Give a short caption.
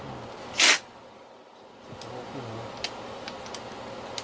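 Metal hand tools being handled on a workbench.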